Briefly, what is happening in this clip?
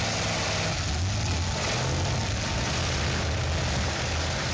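Several demolition-derby cars' engines revving hard, their pitch rising and falling again and again as the cars push against each other, with occasional bangs of cars colliding mixed in.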